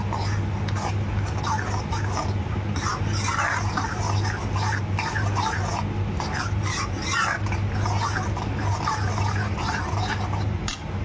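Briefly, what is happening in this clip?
A steel spoon stirring and scraping thick masala gravy around a metal pan, in a run of short scrapes and clinks over a steady low hum.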